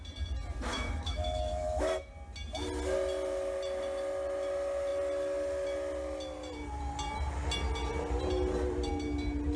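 Steam locomotive's chime whistle sounding a chord: a short toot, then one long blast whose pitch sags and wavers for a few seconds before rising again near the end. Steam hiss and the low rumble of the moving locomotive run underneath.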